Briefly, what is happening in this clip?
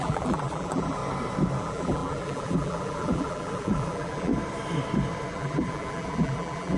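Low rumbling noise heard from inside a car.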